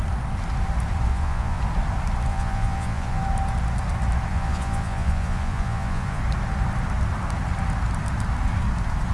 Moorlinse, Berlin Buch - near the pond, ambience
20:19 Moorlinse, Berlin Buch